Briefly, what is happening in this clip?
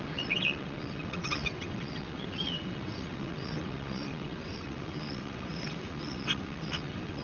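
Bulbul nestlings begging.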